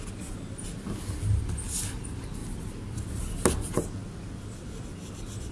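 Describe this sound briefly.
Pencil shading on a paper tile: a soft, steady scratching of pencil on paper.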